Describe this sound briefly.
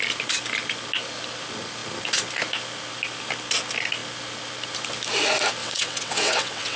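Short spritzes from a small pump-spray bottle of Brutus Monroe Surface Spray ink: about twenty quick sprays at irregular intervals.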